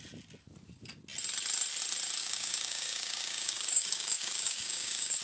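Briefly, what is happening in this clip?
Corded electric demolition hammer (breaker) hammering its chisel bit into the ground, a loud, steady, rapid hammering.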